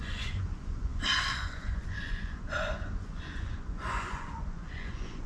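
A woman breathing hard from exertion during squats: sharp, gasping breaths about every second and a half over a steady low rumble.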